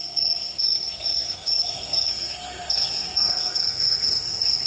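A cricket chirping steadily, about two high chirps a second, with faint gliding whistled calls behind it.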